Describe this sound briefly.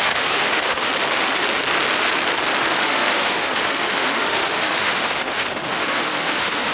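A snowmobile running at speed along a snow trail, its engine noise merged with a steady, loud rush of wind buffeting the microphone.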